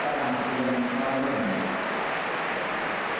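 Steady noise of a large stadium crowd, with no single voice standing out.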